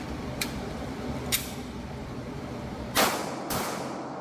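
Two sharp metallic clicks as a magazine is inserted and the pistol readied, then two shots from a Bul-armory Axe C 9mm pistol about half a second apart, the first the loudest, ringing in an indoor range over the steady rush of its ventilation.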